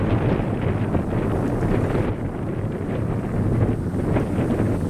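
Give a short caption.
Wind buffeting the camera microphone, a steady rushing noise that swells and dips.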